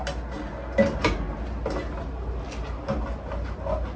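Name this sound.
pot stirring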